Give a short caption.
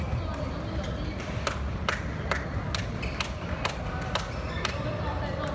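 Sports-hall murmur of voices.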